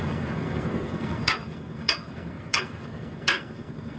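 Low steady rumble for about the first second and a half, then four sharp knocks roughly every 0.7 s from hand tools striking while wet concrete is worked on a roof slab being poured.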